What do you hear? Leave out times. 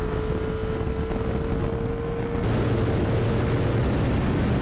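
Dragster engine at full throttle during a drag strip pass.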